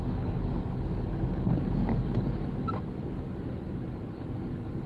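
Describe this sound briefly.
Steady road and engine noise from inside a moving car on a wet road.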